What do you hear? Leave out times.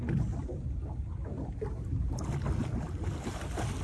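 Small boat riding at sea: a steady low rumble of wind and water against the hull.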